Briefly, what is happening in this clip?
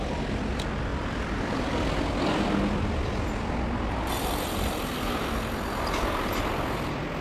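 Road traffic on a city street: cars passing one after another, each swelling and fading, over a steady background rumble.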